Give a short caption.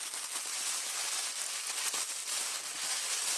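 Clear plastic packaging crinkling as it is handled and pulled open, a steady run of small irregular crackles.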